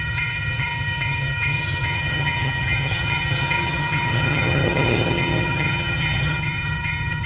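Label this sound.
crossing bell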